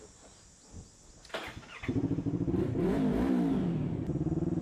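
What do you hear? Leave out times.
A motorcycle with a custom exhaust being ridden, its engine note rising and falling through gear changes.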